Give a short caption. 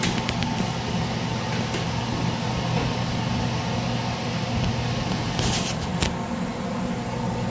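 Steady low hum in a small room.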